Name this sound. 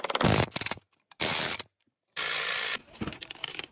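power drill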